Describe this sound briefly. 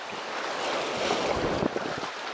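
Sea surf washing against a concrete tetrapod breakwater, mixed with wind gusting on the microphone. The wash swells and eases.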